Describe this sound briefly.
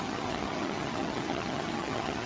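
Steady rush of a shallow rocky river with small rapids, water running over stones.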